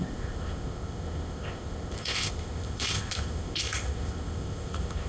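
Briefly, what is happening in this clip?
Wooden spoon scraping, clicking and tapping against a glass measuring jug while stirring a thick chili-paste sauce.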